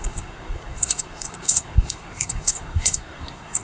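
Computer keyboard typing: a run of faint, irregular key clicks, several a second, as a short word is typed.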